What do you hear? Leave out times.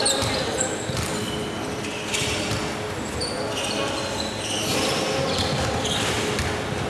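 Basketball bouncing on a wooden gym floor, with sneakers squeaking on the court, in a large sports hall.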